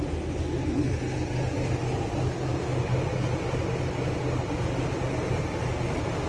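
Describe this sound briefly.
Diesel locomotive idling.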